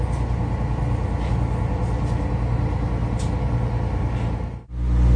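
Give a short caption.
Small tanker's diesel engine running steadily, heard from aboard as a low, even hum.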